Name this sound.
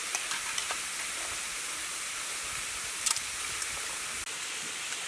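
cooking utensils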